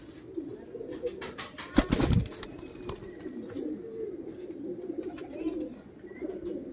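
Domestic pigeons cooing steadily in a loft, with a short loud flurry of wing flapping about one and a half seconds in.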